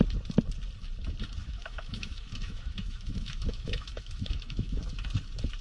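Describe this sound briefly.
Underwater sound of a diver harvesting sea urchins: a steady low rumble of water moving against the camera, with many irregular sharp clicks and knocks as the metal urchin tool and gloved hands work the urchins off the rock and into a mesh bag.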